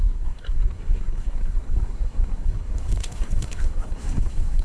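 Wind buffeting the microphone with a heavy, constant low rumble, over the slop of open sea. A few faint light ticks come about two and a half to three and a half seconds in.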